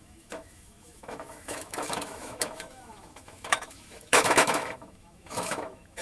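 A metal spatula scraping and clinking in a steel wok of cooked poha, with steel dishes clattering. A louder rasping scrape about four seconds in lasts about half a second.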